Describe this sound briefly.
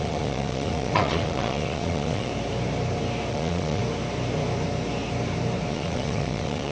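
Table saw running steadily with a constant motor hum, with a few sharp knocks of boards being handled.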